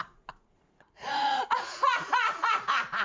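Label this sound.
laughter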